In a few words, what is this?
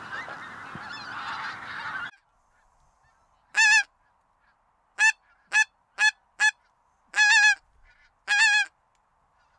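goose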